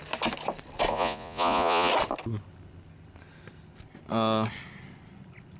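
Adhesive tape being peeled off around the edge of plastic packaging: a run of crackling clicks and scrapes, with a louder tearing rasp about one and a half seconds in, then quiet handling.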